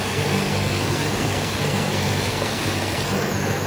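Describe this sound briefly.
Forest creek rushing down a rocky, partly frozen cascade: a steady, even rush of water.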